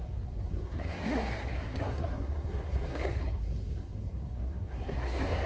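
Small waves washing up a pebble beach. Three hissing surges come about two seconds apart, over a steady low rumble.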